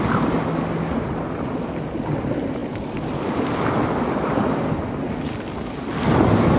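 Small sea waves breaking and washing up over a pebble beach, a steady wash that swells as each wave comes in, with a louder surge near the end.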